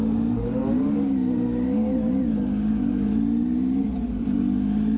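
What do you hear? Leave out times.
Motorcycle engine running while riding, its note wavering up and down with the throttle, over steady wind rush on the microphone.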